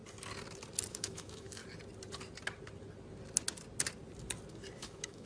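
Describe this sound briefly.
A utility-knife blade shaving and cutting into a bar of soap, making crisp, crackly scraping in repeated short strokes with brief pauses between, as curls and flakes of soap come away.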